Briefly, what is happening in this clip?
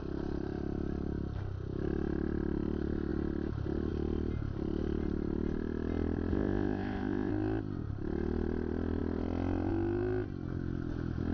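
Pit bike's small single-cylinder engine running under way, its pitch climbing as it accelerates, with several short drops as the throttle eases.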